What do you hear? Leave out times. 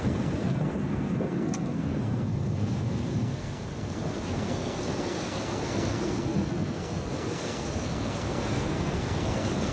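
A river ferry under way: its engine running with water rushing along the hull and wind buffeting the microphone, a steady, even noise.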